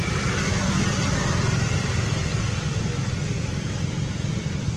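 Steady outdoor background noise: a loud, even low rumble with a fainter hiss above it and no distinct events.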